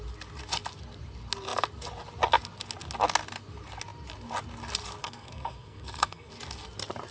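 Paring knife cutting and prying into the soft husk of a young trimmed coconut: irregular crunching and scraping clicks as a small diamond-shaped hole is cut out, with the sharpest snaps about two and three seconds in.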